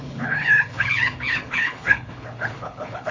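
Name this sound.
animal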